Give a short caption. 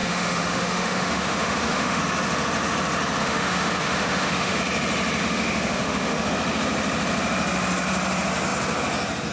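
Caterpillar excavator's diesel engine running steadily at an even speed, with one sharp click late on.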